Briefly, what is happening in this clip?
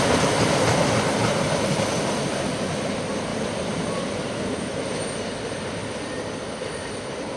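ADL/ADC diesel multiple unit pulling away and running off into the distance: diesel engine hum and rumbling wheel-on-rail noise.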